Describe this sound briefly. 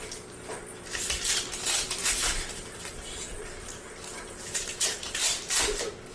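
Trading-card packs being opened and the cards handled.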